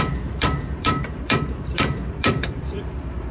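Hammer blows on steel at a towing coupling: six sharp metallic strikes with a short ring, about two a second, stopping a little past halfway.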